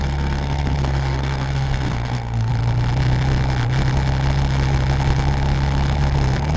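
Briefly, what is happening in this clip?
KTM 530 EXC single-cylinder four-stroke enduro engine running under load off-road, its note stepping up and down several times as the revs change.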